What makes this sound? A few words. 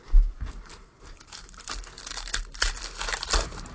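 card pack wrapper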